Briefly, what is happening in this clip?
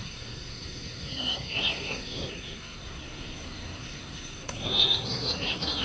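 Small birds chirping in short runs of quick, high notes.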